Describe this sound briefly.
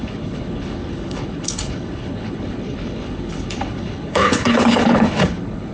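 Short clicks and clatters of objects being handled.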